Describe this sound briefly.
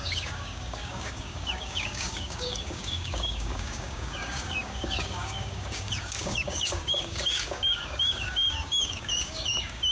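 A group of ducklings peeping.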